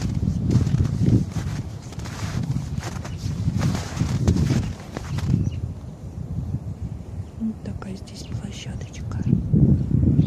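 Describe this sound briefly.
Footsteps crunching in snow as someone walks, an uneven run of soft thuds with a crisp crunch on top.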